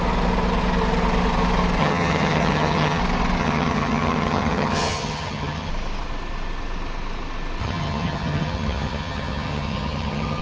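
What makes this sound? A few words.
truck engine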